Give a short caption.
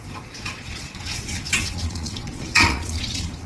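Water running from a barrel's tap onto a large round metal tray as it is rinsed, with several sharp clanks of the metal tray.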